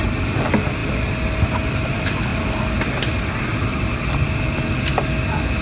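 Steady workshop machine hum with a constant whine, and a few light clicks as a small plastic wheel on a bolt is handled.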